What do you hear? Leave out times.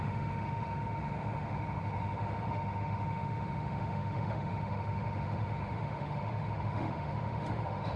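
Caterpillar excavator's diesel engine running steadily, a low hum with a thin steady whine above it.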